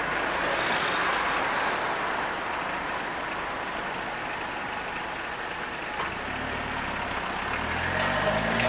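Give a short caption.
Steady street and traffic noise.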